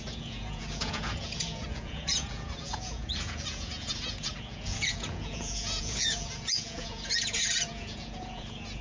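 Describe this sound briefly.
Zebra finches in an aviary.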